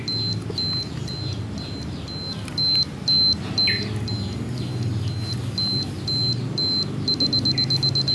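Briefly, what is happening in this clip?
Canon EOS 5 film camera's self-timer beeping as it counts down.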